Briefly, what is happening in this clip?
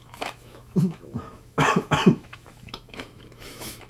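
Close-miked chewing and crunching of curly fries and a spicy chicken sandwich, with crisp bites and mouth sounds.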